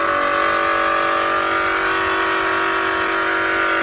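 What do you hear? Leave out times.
Electric motor of a homemade balloon-blowing machine switched on, running steadily as it inflates a balloon.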